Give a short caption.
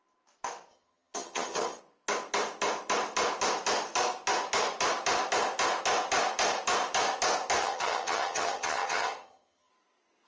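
Hammer nailing a plastic electrical box to a wooden wall girt: a few single taps.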